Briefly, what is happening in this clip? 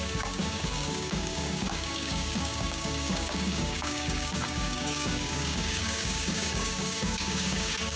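Marinated chicken pieces sizzling in hot butter and sliced onion in a stainless steel pan.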